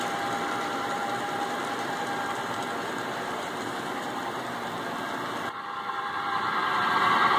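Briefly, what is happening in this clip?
Model railroad train running on layout track, with a steady mechanical hum and rattle.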